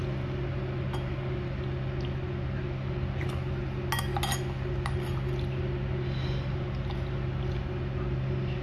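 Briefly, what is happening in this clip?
Metal spoon and fork clinking and scraping against a ceramic bowl while eating from it.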